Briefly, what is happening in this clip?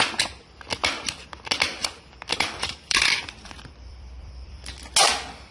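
Packaging being handled and wrapped by hand.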